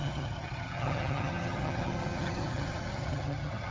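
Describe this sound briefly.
Diesel engine of a JCB 3DX backhoe loader running close by.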